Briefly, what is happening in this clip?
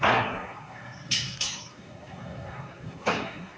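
Separate knocks and clatters from someone handling things in a room with a light echo.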